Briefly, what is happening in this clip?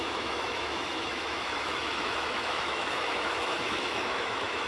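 Passenger coaches rolling past at speed behind a diesel locomotive: a steady rush of wheel and rail noise.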